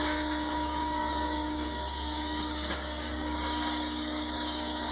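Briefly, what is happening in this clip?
AXYZ 6010 CNC router's axis drive motors running as the gantry and spindle head travel to the machine's home position.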